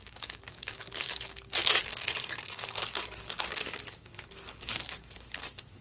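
Crinkling and crackling of plastic or foil trading-card packaging being handled, loudest about one to two seconds in.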